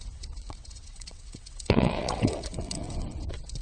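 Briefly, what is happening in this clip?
Underwater sound: a steady crackle of many small clicks over a low rumble.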